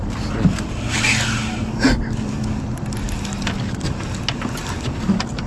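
Baitcasting reel being cranked to bring in a hooked striped bass, with scattered small ticks and a sharp click about one and a half seconds in, over a steady low motor hum.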